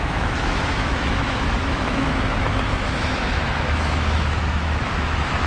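Steady outdoor rush of nearby road traffic mixed with the flowing, rain-swollen river, with a deeper rumble swelling about three and a half seconds in.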